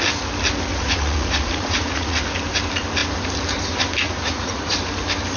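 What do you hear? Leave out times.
A person eating a lettuce stir-fry, chewing mouthfuls of leafy vegetables, with scattered light clicks of wooden chopsticks picking through a frying pan.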